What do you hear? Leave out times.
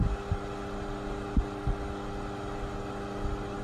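Duracraft Turbo Fan switched on.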